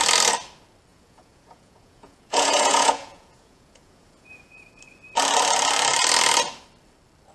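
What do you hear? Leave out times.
Cordless power driver sinking screws into wooden boards to join the corners of raised garden beds.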